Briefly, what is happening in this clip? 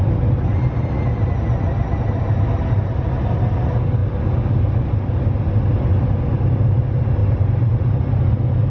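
FK14 Polaris light aircraft's engine and propeller running at a steady drone, heard on board with a strong low hum.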